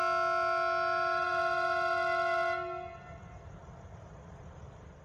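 Locomotive horn sounding one loud, steady blast that stops about two and a half seconds in, followed by a low rumble that cuts off abruptly near the end.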